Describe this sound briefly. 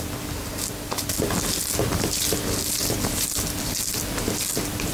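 Wet hands squishing and patting raw beef mince between the palms, shaping chapli kabab patties.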